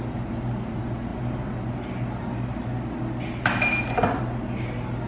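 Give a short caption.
A metal spoon stirring ice in a tall glass, clinking against the glass, over a steady low hum.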